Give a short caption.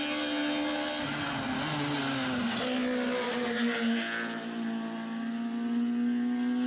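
Hillclimb race car's engine held at high revs as it climbs through bends, its note dipping and rising with lifts and gear changes.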